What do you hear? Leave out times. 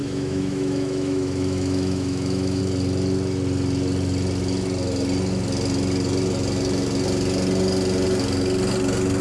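Toro Personal Pace Recycler walk-behind mower's petrol engine running steadily while cutting grass.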